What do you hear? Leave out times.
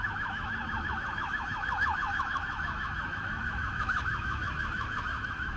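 Cicadas buzzing.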